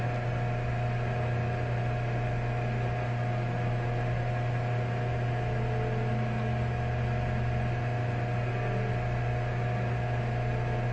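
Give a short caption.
Steady low hum with fainter higher tones and a light hiss over it, unchanging, with no clicks or other events.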